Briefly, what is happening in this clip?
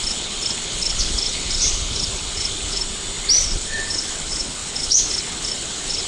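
Insect chorus.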